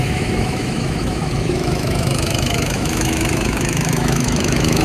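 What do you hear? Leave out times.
Go-kart engines running steadily as several karts drive past on the track.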